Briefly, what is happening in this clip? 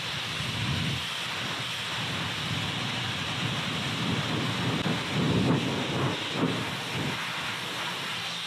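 Pressure washer blasting a jet of water onto a boat's fiberglass hull.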